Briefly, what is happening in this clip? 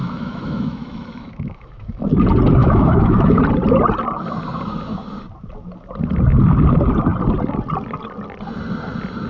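Scuba diver breathing through a regulator underwater.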